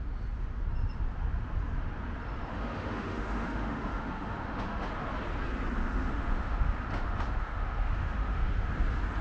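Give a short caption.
Road traffic on a town street: cars passing, a continuous rumble of engines and tyres on the road, with a few brief clicks.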